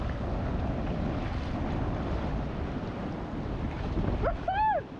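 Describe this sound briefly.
Wind buffeting the microphone over the steady wash of surf on the shore.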